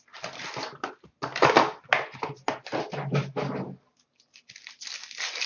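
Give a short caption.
Hockey card box and its packs torn open and crinkled by hand, in irregular bursts of tearing and rustling with short pauses between.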